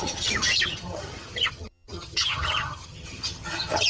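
Budgerigars chirping and chattering in short, scattered calls. The sound cuts out completely for a moment about halfway through.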